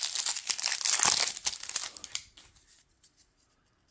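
Foil wrapper of a Panini Contenders football card pack crinkling and tearing as it is opened. The crackle dies away about two and a half seconds in.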